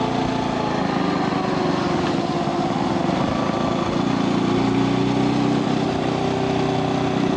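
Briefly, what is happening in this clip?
Brixton Felsberg 250's single-cylinder engine running under way, its pitch rising and falling several times as the throttle opens and closes, over a steady rush of wind noise.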